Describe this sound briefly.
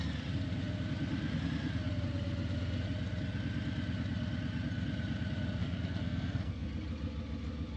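Harley-Davidson Breakout 117's Milwaukee-Eight 117 V-twin running through Vance & Hines Eliminator 300 slip-on exhausts.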